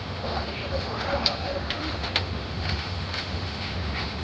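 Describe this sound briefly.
Steady low rumble of a passenger train coach in motion, heard from inside the carriage, with faint indistinct passenger voices and a few scattered sharp clicks.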